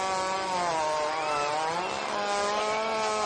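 Hippopotamus breaking wind: one long, loud, pitched fart whose tone wavers slightly without a break.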